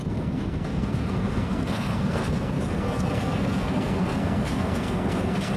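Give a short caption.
A freight train of tarpaulin-hooded steel-coil wagons rolls past close by behind an electric locomotive, with a steady rumble and wheels clattering over the rail joints in a repeating rhythm.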